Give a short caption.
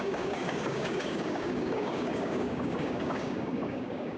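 Diesel-hauled freight train approaching and passing close by.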